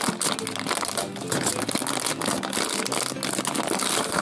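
Clear plastic bag crinkling and rustling in a dense run of quick crackles as hands handle it and work it open to free a plastic figurine.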